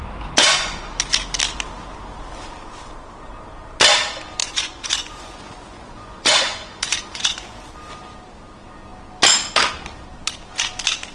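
Four shots from a Diana Bandit PCP air pistol, spaced about three seconds apart, each a sharp report with a short tail. Fainter sharp clicks follow between the shots.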